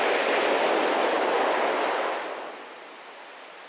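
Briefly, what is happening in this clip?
Waves washing in on a sandy shore, the surge swelling and ebbing in slow, uneven waves of sound.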